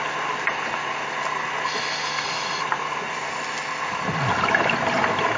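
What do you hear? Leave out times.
A scuba diver breathing through a regulator underwater: a short hiss of inhalation.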